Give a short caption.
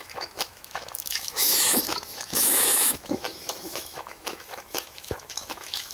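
Close-miked eating.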